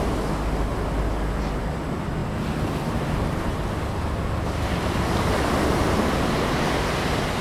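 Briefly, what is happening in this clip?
Ocean waves washing on a shore.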